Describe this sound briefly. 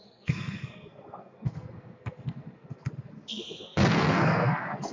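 Volleyball play in an echoing sports hall: sudden hard hits of the ball, with players' voices between them.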